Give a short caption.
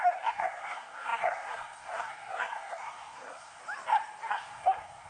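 Hunting dogs yelping and barking, many short high calls overlapping one after another.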